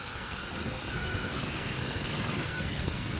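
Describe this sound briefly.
Whirring of a wind-powered car's ducted turbine rotor and drivetrain as it is pushed off and gets rolling, with a faint gliding whine.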